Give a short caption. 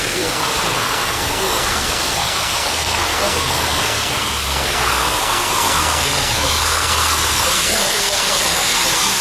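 High-pressure spray wand jetting water onto a wet wool rug, a steady hiss that runs on without break.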